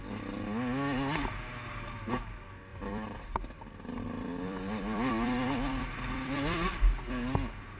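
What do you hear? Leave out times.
Motocross dirt bike engine heard on board, revving up hard and dropping back again and again as the bike accelerates, shifts and brakes around the track. A few sharp knocks come through.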